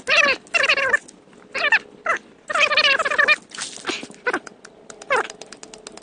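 Several drawn-out, wavering cries in the first half, followed by a run of light crackles and snaps of dry twigs and leaves being handled.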